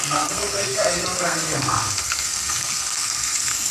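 Steady sizzling hiss of oil frying in a pan on the stove, with a faint voice in the background about half a second in.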